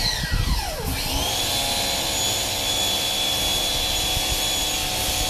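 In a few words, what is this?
motor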